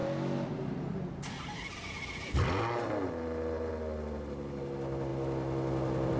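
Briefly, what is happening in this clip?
High-performance supercar engines revving hard and accelerating, in a series of short clips: a Lamborghini Gallardo's V10 and a Ferrari 599 GTO's V12 exhaust notes repeatedly rising and falling in pitch.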